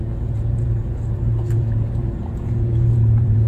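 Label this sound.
motor hum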